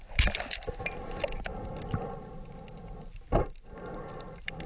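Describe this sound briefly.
Muffled underwater noise picked up by an action camera in its waterproof housing as a spearfisher swims.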